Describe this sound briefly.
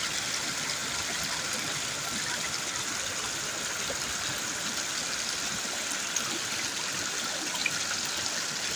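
Small woodland brook trickling and splashing over stones in little cascades, a steady water sound.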